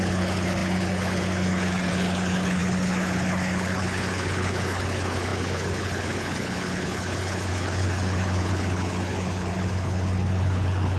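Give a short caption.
Diesel engine of a Terex Pegson Maxtrak 1000 tracked cone crusher running at a steady speed: a deep, even hum over constant mechanical noise, growing a little louder and softer at times.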